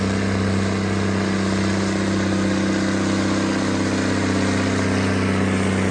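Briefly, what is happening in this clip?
Tractor diesel engine running steadily.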